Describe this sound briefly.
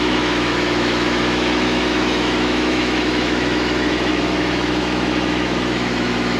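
Kubota B2601 compact tractor's three-cylinder diesel engine running steadily.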